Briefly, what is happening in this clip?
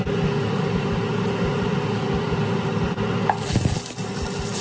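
Food sizzling in hot oil in a pot as it is stir-fried, steady throughout, over a constant low hum.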